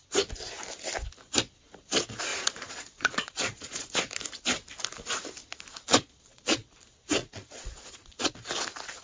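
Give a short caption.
Glossy slime being squeezed, folded and stretched by hand: a dense, irregular run of wet clicks, crackles and pops as air pockets in the slime burst.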